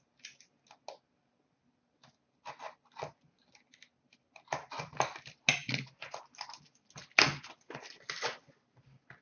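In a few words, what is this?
card pack wrapper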